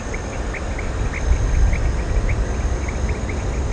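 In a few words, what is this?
jet engine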